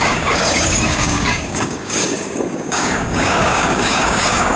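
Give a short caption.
Fifth-scale RC truck driving hard over gravel and grass, its drivetrain and tyres rising and falling in several bursts of throttle as gravel sprays from the wheels.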